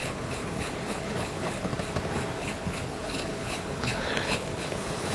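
A 3D-printed PLA nut being screwed by hand along a printed PLA screw, the plastic threads rubbing with a faint scratchy run of quick ticks.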